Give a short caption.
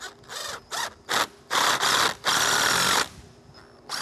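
Cordless impact driver sinking a Tapcon concrete screw through a wooden buck strip into the concrete block, run in short trigger bursts.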